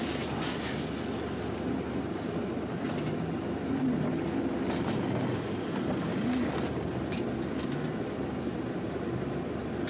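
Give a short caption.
Off-road 4x4 engines in deep snow, heard from inside another vehicle's cabin.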